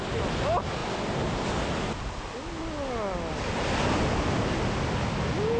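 Sea waves washing up over a sandy beach in a continuous foamy rush, surging louder about four seconds in as a wave runs up the sand.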